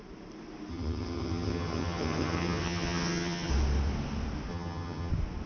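A car passing close by, engine and tyre noise on a wet street swelling to a peak about three and a half seconds in and then fading.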